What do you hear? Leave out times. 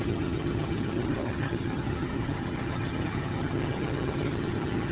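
Tractor diesel engine running steadily, heard up close by its exhaust stack.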